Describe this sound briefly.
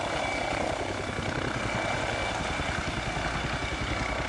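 MD Helicopters MD902 Explorer, a twin-turboshaft NOTAR helicopter, running at close range near the ground. A steady turbine whine sits over the fast beat of the main rotor.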